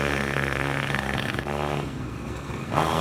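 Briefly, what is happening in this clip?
50cc mini ATV engine revving high and steady.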